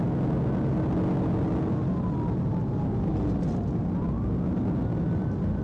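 Police cruiser running at high highway speed in a pursuit: loud, steady engine, tyre and wind noise, with a siren wailing faintly in slow falls and rises.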